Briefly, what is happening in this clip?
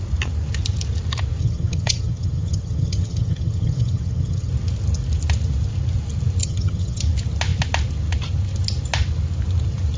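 Light crackles, rustles and small taps from paper ephemera being handled and laid onto a journal page, scattered irregularly, over a steady low hum.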